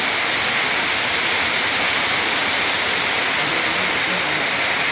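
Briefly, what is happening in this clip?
Heavy rain pouring down steadily, with runoff streaming off a roof edge and splashing: a loud, even rush of water.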